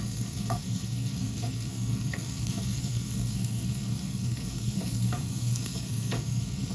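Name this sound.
frying food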